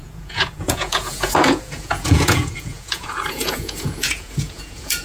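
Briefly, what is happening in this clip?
Sparse handling clicks and scrapes.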